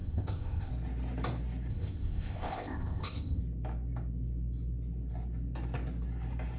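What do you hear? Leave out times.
Metal measuring spoons clinking and scraping as baking soda is scooped from its cardboard box.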